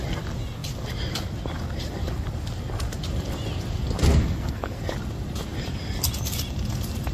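Footsteps and handling noise from a hand-held phone while walking, over a steady low rumble, with one louder thump about four seconds in.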